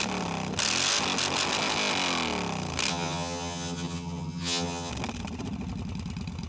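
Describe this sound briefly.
Yamaha V Star 1300's V-twin engine through loud drag pipes, revving up and dropping back again and again at low speed.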